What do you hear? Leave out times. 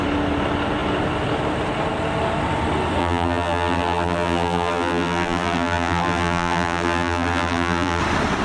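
Vehicles with loud custom mufflers running, a steady dense exhaust noise with a few held engine tones that drift slightly in pitch.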